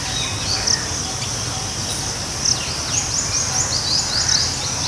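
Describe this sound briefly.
Common tailorbird calling in clusters of short, sharp, steeply falling notes.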